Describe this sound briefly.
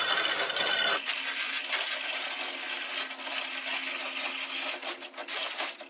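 Pressure washer spraying water onto the rusted sheet metal of a 1965 VW Beetle.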